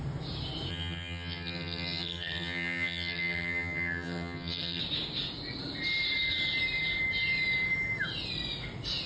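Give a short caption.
Caged huýt cô songbird singing.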